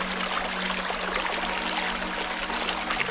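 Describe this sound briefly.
Steady trickling, running water with fine crackles through it, over faint low sustained tones.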